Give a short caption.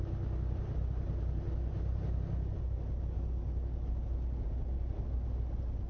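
Semi truck cruising at highway speed, heard from inside the cab: a steady low drone of the diesel engine and road noise.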